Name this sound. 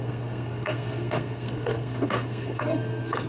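baby feeding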